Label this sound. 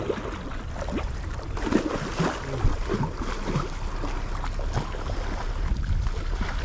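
fish splashing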